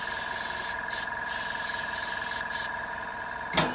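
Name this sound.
spray paint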